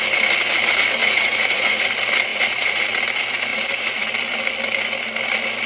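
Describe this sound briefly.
Magic Bullet personal blender running steadily, its motor whirring with a high whine as it crushes ice for a frozen margarita.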